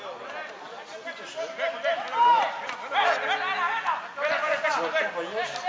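Several men shouting and calling out, the words indistinct, growing louder about one and a half seconds in.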